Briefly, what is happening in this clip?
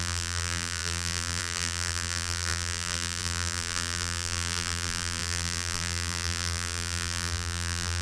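Fountain water jets spraying and splashing down as a steady, dense hiss.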